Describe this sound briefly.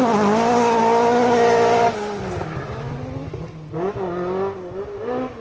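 Historic rally cars at full speed on a stage, one after another.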